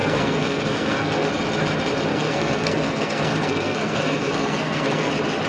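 Metal-turning lathe running with its chuck spinning: a steady mechanical hum carrying a few constant tones.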